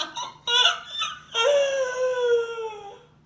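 A man laughing hard: a few short bursts of laughter, then one long, high-pitched, squealing laugh that falls slightly in pitch and dies away a little after two and a half seconds in.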